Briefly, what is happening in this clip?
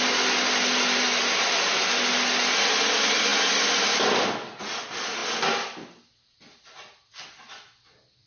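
Electric drill running a 1-inch hole saw, cutting a hole in a tractor panel.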